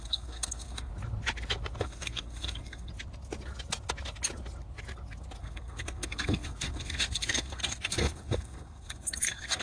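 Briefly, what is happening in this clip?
Irregular light clicks, taps and scrapes of metal turbo parts, rods and rubber hoses being handled as the actuators are hooked up on a 1993 Mazda RX-7 FD sequential twin-turbo assembly.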